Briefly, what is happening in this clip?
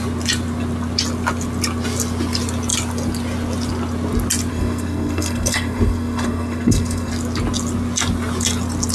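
Close-up eating sounds of people eating boiled chicken and rice with their hands: wet mouth clicks, smacks and chewing, with fingers picking at meat on plates, as scattered short clicks over a steady low hum, a few of them sharper and louder.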